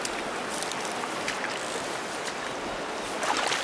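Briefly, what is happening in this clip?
Steady rush of a wadeable river's current, with a few brief sharp noises scattered through.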